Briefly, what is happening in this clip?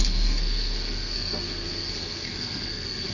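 A glass storm door shutting.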